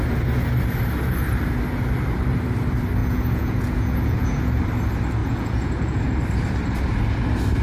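Diesel engine of a coach running steadily as the coach drives slowly past, a low drone that grows a little louder near the end.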